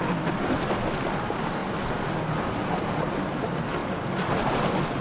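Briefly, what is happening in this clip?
Triple 2.5 EFI outboard motors running steadily at low cruising speed, a low engine hum over water rushing and churning in the boat's wake and the river chop.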